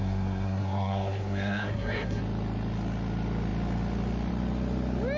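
New Holland tractor's four-cylinder diesel engine running at a steady, loud note under heavy load, pulling a subsoiler 27 inches deep at about 5 mph: the load makes the engine grunt.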